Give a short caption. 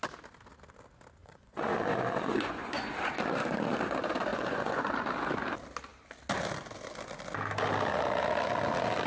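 Skateboard wheels rolling over paving blocks in several stretches, broken by sharp clacks of the board.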